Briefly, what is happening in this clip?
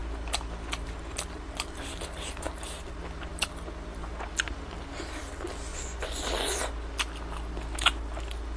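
Close-miked eating: a person chewing and biting into a gravy-soaked chicken leg piece with rice. Many small sharp mouth clicks and a few louder wet bites sit over a steady low hum.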